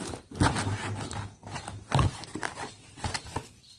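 Cardboard shipping box being handled and opened: scattered rustles, scrapes and knocks, with one sharp snap about two seconds in.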